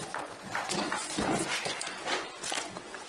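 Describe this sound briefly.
Soft, scattered handling sounds: a scalpel and gloved hands working a deer's cape free of the skull, giving a few short clicks and scrapes.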